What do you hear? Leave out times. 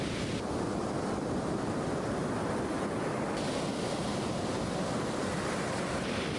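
Ocean surf washing on a beach, a steady rushing sound, with wind blowing across the microphone. The brighter part of the sound changes abruptly several times.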